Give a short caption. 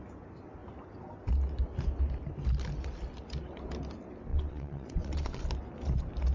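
Hands rummaging in a plastic cooler of ice slurry: ice clinking and water sloshing.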